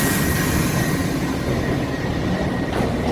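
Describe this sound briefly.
New York City subway train with stainless-steel cars standing at the platform with a steady high whine.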